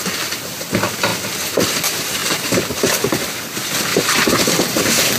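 Rough collie puppies' paws scrabbling on paper floor sheets and a wooden step: faint, irregular small clicks and rustles, busier near the end.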